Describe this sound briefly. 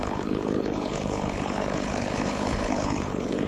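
Two-stroke Stihl chainsaw idling between bursts of high revving while cutting up a coconut palm trunk.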